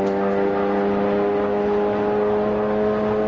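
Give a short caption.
Road cars drag racing, their engines revving hard under full acceleration.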